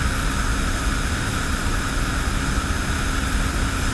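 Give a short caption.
Steady fizzing hiss of an aluminium can reacting with hot sodium hydroxide solution in a glass bowl, hydrogen bubbling up through the liquid without pause, with a faint steady hum underneath.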